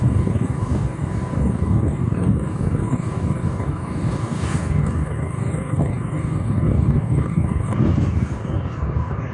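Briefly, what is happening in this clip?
Wind buffeting the microphone on a moving motorcycle, with the motorcycle's engine running steadily underneath and a faint steady whine.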